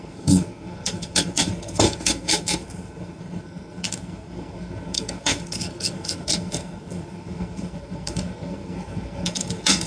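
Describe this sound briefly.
Small screwdriver driving screws through a network switch's circuit board into its metal case, heard as irregular sharp metal-on-metal clicks and taps.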